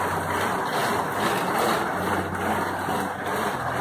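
Bicycle tyre spinning on the rollers of a homemade indoor trainer as the rider pedals: a steady whirring drone with a low hum that comes and goes.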